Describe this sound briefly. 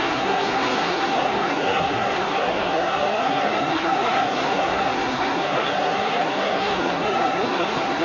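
Budapest Metro M3 train running, heard from inside the passenger car: steady rumble of wheels on rail with a motor whine that slowly rises in pitch as the train gathers speed.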